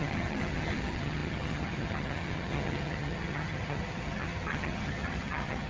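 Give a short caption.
Volvo EC210D crawler excavator's diesel engine running steadily, with scattered metallic clicks and clanks.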